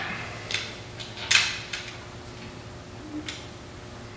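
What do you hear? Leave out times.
Ratchet and socket clicking and knocking as bolts on the engine are turned a quarter turn each for angle tightening. The clicks come irregularly.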